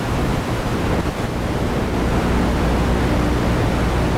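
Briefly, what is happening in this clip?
Multiplex EasyStar 2 RC plane's electric pusher motor and propeller running with a steady hum.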